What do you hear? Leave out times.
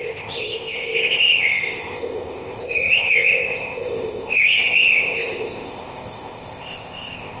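Woodland birdsong.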